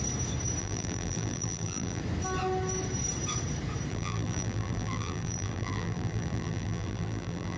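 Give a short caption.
Train running over the steel River Kwai Bridge: a steady rumble of wheels on the rails.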